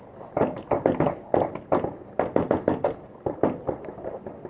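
Paintball markers firing: rapid sharp pops in quick groups of three or four, starting just over half a second in and stopping about a second before the end.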